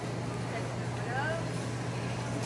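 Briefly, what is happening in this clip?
Supermarket background sound: a steady low hum under a general noise bed, with a few short faint voice sounds from people close by.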